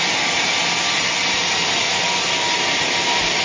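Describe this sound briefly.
Band sawmill blade cutting lengthwise through a waru (sea hibiscus) log. The saw runs steadily in the wood with no let-up.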